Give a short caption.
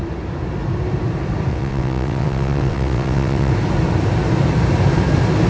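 Heater blower fan of a VW Corrado, run by a retrofitted Climatronic controller, speeding up as its fan speed is stepped up. Its steady rush of air grows louder throughout.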